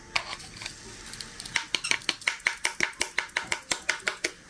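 Diamond painting drill pen tapping resin drills onto the sticky canvas one after another: a quick, even run of light clicks, about six a second, from about two seconds in until near the end. A single dull knock at the very start.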